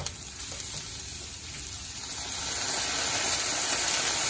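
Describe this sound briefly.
Sliced mushrooms sizzling in a frying pan.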